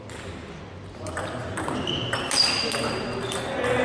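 Table tennis balls knocking sharply off bats and tables in a large hall, a string of separate clicks with the loudest about halfway through, over a murmur of voices. The sound fades in over the first second.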